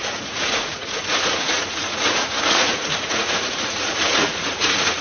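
Clear plastic clothing bag crinkling and rustling as it is handled and pulled open, unevenly, with a few louder crackles along the way.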